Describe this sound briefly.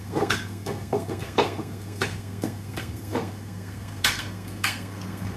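Long-haired Chihuahua gnawing a chew bone.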